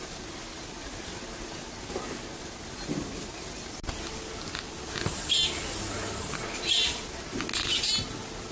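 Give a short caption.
Black drongo giving short, high calls.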